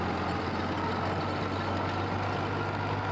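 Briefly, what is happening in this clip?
New Holland tractor's diesel engine running hard and steady under the heavy load of an 8-foot rotavator dragged through deep, loose soil.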